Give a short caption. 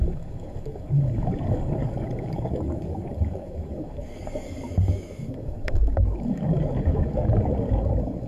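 Underwater sound of a scuba diver's regulator.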